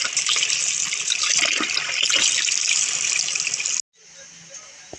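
Tap water running and splashing into a bowl of button mushrooms as hands rub them clean under the faucet. It cuts off abruptly about four seconds in.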